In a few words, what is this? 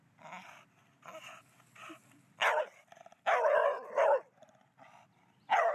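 dog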